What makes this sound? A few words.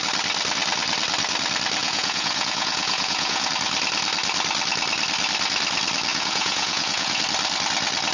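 machine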